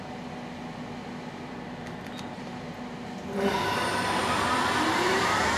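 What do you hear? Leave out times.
CNC lathe running with a steady hum.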